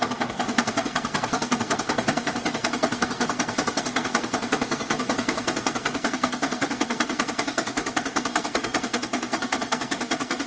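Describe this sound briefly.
Advance steam traction engine working hard under load on a dynamometer belt, its exhaust giving a rapid, steady chuffing from the stack.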